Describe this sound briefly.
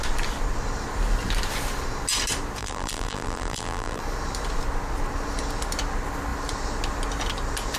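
Metal parts of an NSG370 six-speed manual transmission being handled on a workbench: scattered clinks, knocks and light rattles.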